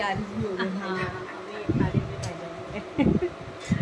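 People talking indistinctly in a room over a steady buzzing hum.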